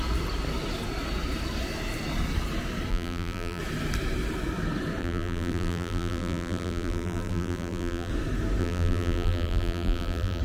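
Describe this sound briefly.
Street ambience of road traffic.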